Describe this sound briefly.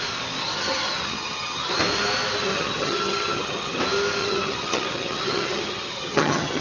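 Small electric motor and propeller of an indoor foam RC aerobatic plane whining as it hovers nose-up.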